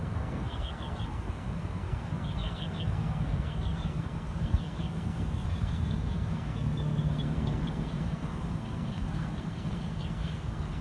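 A bird calling repeatedly in quick groups of three or four high chirps, the groups coming faster and closer together near the end, over a steady low rumble.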